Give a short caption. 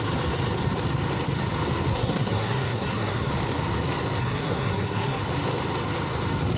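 Small motorcycle engine running steadily under way, with wind and road rumble on the microphone.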